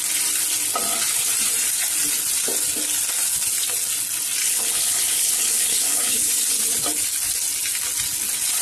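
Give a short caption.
Boiled eggs sizzling in shallow oil in a nonstick frying pan, with a steady high hiss and a few sharp knocks of a cooking utensil against the pan as they are turned.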